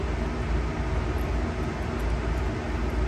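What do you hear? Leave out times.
Steady low background hum.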